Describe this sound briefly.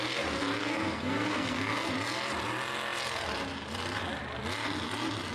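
Mega mud truck's engine revving hard in repeated bursts.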